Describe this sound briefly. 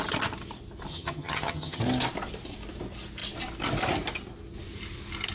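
Frozen peas and diced carrots clicking and pattering as they tumble from a plastic bag onto an earthenware tagine and are spread by hand.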